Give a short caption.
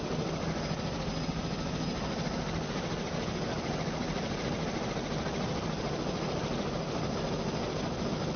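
Helicopter cabin noise from a low-level aerial survey flight: a steady, unchanging drone of rotor and engine with two low hum tones.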